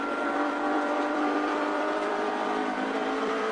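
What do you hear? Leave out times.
Ferrari F430 GT3's V8 engine heard from inside the cockpit at racing speed. Its pitch climbs through the gears and drops back on downshifts, several times over.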